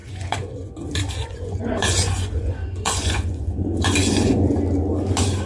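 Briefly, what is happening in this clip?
A spoon stirring and scraping in a dish.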